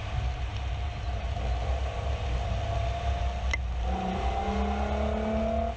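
1974 Ford Capri Mk2 3.0 Ghia's Essex V6 engine running on the move. The note climbs as it accelerates from about three and a half seconds in, over a heavy low rumble of wind and road on the outside-mounted camera.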